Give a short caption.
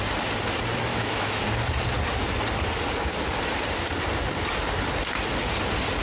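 Steady rushing noise of running stream water, with a few brief clicks.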